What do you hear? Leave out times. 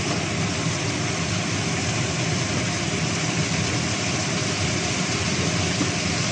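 Small shrimp sizzling in oil in a nonstick wok, stirred with a wooden spatula that knocks and scrapes against the pan.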